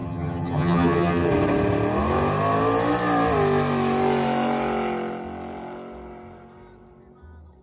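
Drag-racing car launching and accelerating hard, its engine note climbing steeply, dipping briefly at a gear change, then fading away down the strip.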